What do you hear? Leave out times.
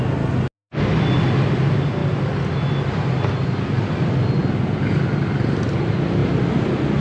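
Steady road traffic noise with indistinct background voices.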